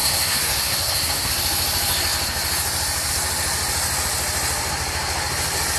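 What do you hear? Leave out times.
Vertical band saw running and ripping a mahogany slab lengthwise: a steady machine drone with the even noise of the blade cutting through the wood.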